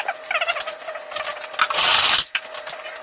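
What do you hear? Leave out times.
A metal fork squeaking and scraping through a soft baked potato in aluminium foil.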